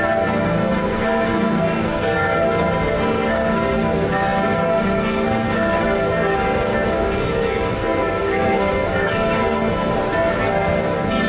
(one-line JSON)
{"title": "Bad Gastein, Österreich - osterglocken & wasserfall", "date": "2015-04-04 20:38:00", "description": "osterglocken & wasserfall, von der villa solitude aus", "latitude": "47.12", "longitude": "13.13", "altitude": "998", "timezone": "Europe/Vienna"}